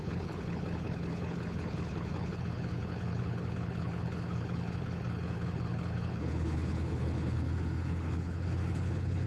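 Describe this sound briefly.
A 1996 Ford F350's 7.3 L Powerstroke diesel engine running steadily while driving in city traffic.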